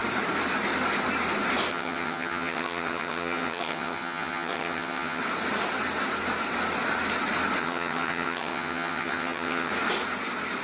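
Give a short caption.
Automatic egg-collection machinery of a duck cage system running: a steady mechanical clatter from the egg elevators and belts, with a few sharp clicks.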